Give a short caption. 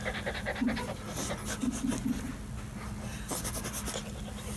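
A dog panting softly, with faint rustling and a few small knocks from being handled, over a steady low hum.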